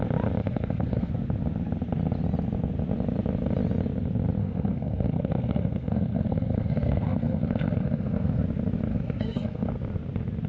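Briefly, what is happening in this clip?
Deep, steady rumble of SpaceX Starship SN11's three Raptor rocket engines at launch, with a crackling texture, heard through thick fog.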